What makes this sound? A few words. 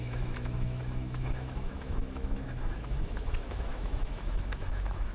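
footsteps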